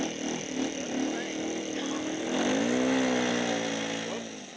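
Small engine of a radio-controlled model airplane running as the plane rolls across grass. The throttle opens about two and a half seconds in, raising the pitch and level, then eases back near the end. A sharp knock right at the start.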